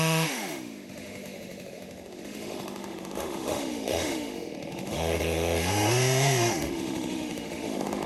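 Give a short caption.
Stihl chainsaw cutting a face notch into a large tree trunk.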